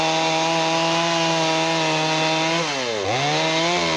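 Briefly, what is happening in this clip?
Gas chainsaw carving wood, its engine revved up and down over and over, with short stretches held at full throttle while the chain cuts.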